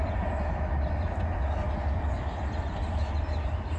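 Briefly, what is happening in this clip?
Rumble of a receding freight train, an empty oil train of tank cars, low and steady and fading away. Birds chirp over it.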